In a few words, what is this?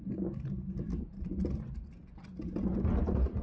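clatter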